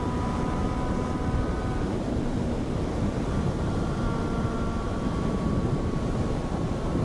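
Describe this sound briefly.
Triumph Street Triple 675's inline three-cylinder engine pulling at road speed.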